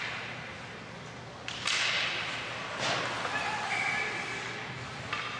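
Ice hockey play in an indoor rink: several sharp knocks of puck and sticks against the boards and pads, each echoing, the loudest about one and a half seconds in, over a background of spectators' voices.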